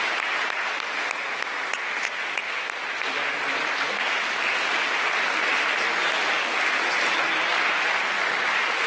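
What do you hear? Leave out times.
A large hall audience applauding steadily.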